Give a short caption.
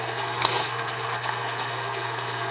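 Wood lathe running with a steady motor hum while sandpaper rubs against the spinning hard maple finial.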